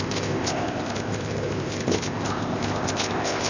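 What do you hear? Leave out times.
6x6 speedcube (AoShi WRM) being turned fast, a quick run of plastic clicks and rattles from its turning layers.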